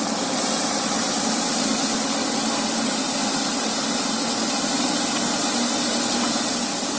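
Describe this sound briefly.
Vishal 435 combine harvester running steadily while unloading wheat grain through its auger.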